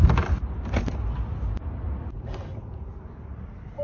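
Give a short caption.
Tesla Model X working sounds in a sequence of clicks and knocks.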